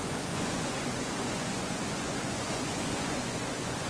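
Steady rush of falling water from a waterfall, an even roar with no breaks.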